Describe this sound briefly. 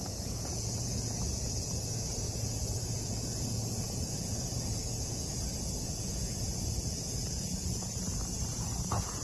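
Steady insect chorus in woodland, a continuous high-pitched hum.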